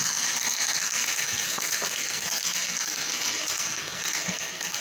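HO scale model freight cars rolling past on the track: a steady rolling hiss with irregular small clicks from the wheels, the clicks coming more often in the second half.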